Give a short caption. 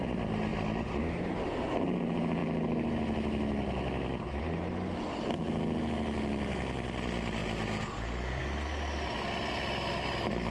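Kenworth semi-truck's diesel engine running under way, its note climbing and dropping back several times as it pulls through the gears.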